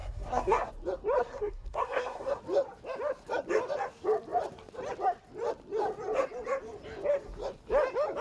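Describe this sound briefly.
A pack of dogs vocalizing together: many short yelps, whines and barks overlapping without a break.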